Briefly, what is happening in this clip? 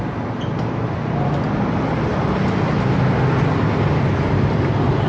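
A steady low vehicle rumble.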